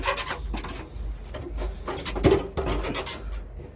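Front fender of a Nissan 240SX being handled and wiggled loose by hand: irregular rubbing, scraping and clicking of the panel against the body, with one louder knock about halfway through.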